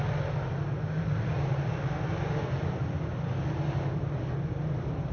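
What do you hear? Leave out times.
A field of dirt modified race cars running together on the track, the loud, steady drone of many V8 engines under power.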